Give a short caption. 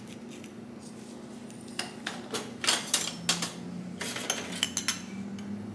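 Metal utensils and dishes clinking and tapping in scattered clicks.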